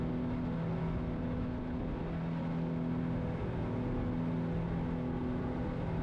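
Boat engine running steadily at speed, a constant drone over the rush of water and wind.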